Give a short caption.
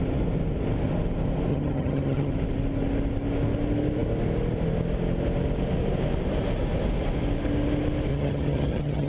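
BMW E39 M5's 4.9-litre S62 V8 engine, heard from inside the cabin while lapping a race track.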